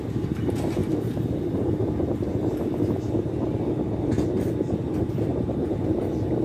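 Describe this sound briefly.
Industrial sewing machine running steadily, stitching soft leather, with a continuous low mechanical rattle and a few light clicks.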